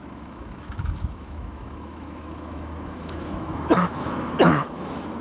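Wind and rolling rumble of a bicycle being ridden along a road, with two loud coughs from the rider about three and a half and four seconds in.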